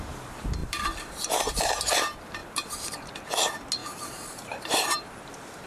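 Chopsticks scraping and clinking against an aluminium pot lid used as a bowl, then the lid handled over the metal cooking pot: a few scattered clinks and scrapes.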